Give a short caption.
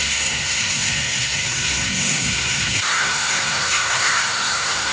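Electric angle grinder running and grinding the rusty cast rear axle housing of a tractor: a steady high whine with the rasp of the disc on metal, changing abruptly a few times.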